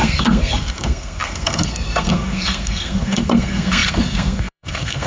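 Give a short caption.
Keys on a ring jangling and light metal clicks as a key is fitted into a tractor's bonnet lock and the latch handle is worked, scattered small clicks and rattles over a faint low hum.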